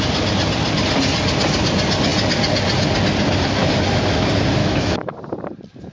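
Pakistan Railways diesel locomotive passing close by, its engine running and its wheels rolling on the rails. The sound cuts off abruptly about five seconds in, leaving only faint low background sound.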